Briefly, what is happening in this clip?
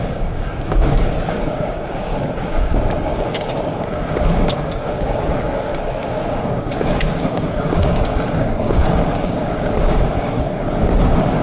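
Longboard wheels rolling on an asphalt path: a steady rumble with scattered clicks and knocks.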